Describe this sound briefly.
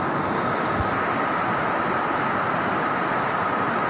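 Waterfall and rapids rushing steadily over rocks: a constant loud roar of falling, splashing water.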